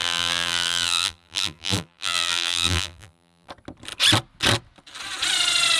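DeWalt 20V cordless impact driver driving screws through a steel hinge into a wooden shutter board. Its motor whines in a long run at the start, then a few short bursts as screws seat, a short pause, and another long run near the end.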